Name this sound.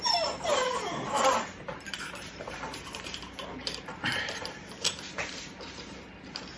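animal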